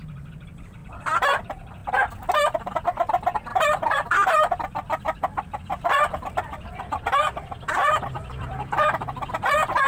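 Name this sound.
chicken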